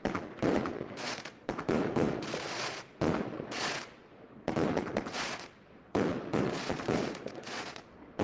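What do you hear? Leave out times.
A 49-shot consumer fireworks cake firing continuously.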